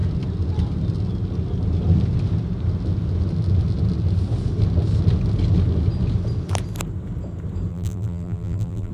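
Car driving on a paved road, heard from inside the cabin: a steady low rumble of engine and tyres, with a couple of sharp clicks about six and a half seconds in.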